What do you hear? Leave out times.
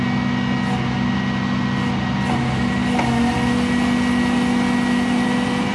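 Rear-loader garbage truck's engine running at raised speed to drive the hydraulic packer as it cycles, a steady pitched hum.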